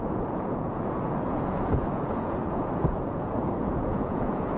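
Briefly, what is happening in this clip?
Whitewater rapids rushing around a kayak: a loud, steady, dull wash of water noise.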